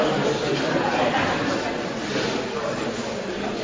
cologne, orangerie im volksgarten
publikum vor einer auffuehrung
project: social ambiences/ listen to the people - in & outdoor nearfield recordings